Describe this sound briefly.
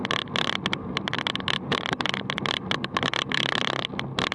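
Road-bike riding noise on a bike-mounted action camera.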